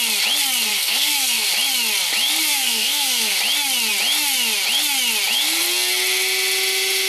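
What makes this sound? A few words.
spice grinder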